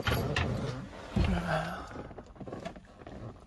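A few sharp knocks and thumps inside a small space: two close together near the start, and a louder thump about one and a half seconds in, followed by a brief low tone. The rest is quieter handling noise.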